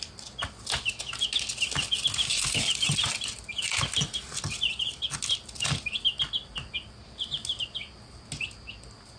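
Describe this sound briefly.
Silkie chicks peeping softly and steadily, many short high cheeps.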